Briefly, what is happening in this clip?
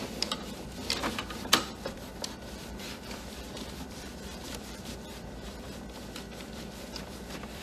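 A microfiber cloth rubbing and wiping over a printer's plastic casing and control panel in scuffing strokes.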